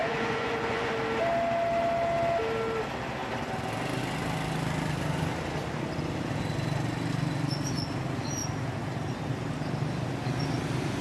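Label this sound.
level crossing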